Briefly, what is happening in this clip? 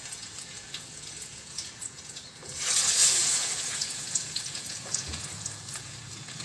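Chicken wings frying in hot oil in a stainless steel pot.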